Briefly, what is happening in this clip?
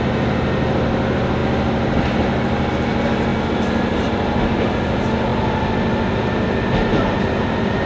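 Mizushima Rinkai Railway MRT300 diesel railcar running.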